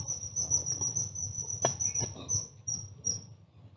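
A high, steady insect trill that breaks into short pieces near the end. Under it, a wooden stick scrapes and knocks in a burrow in the soil, with one sharper knock about two seconds in.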